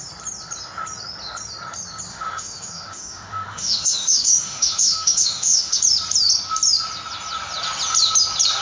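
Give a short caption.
Caged white-eye (pleci dabu) singing hard: a rapid, unbroken twitter of high chirps.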